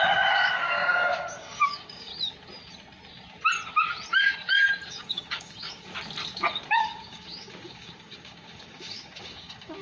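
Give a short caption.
German shepherd puppy barking.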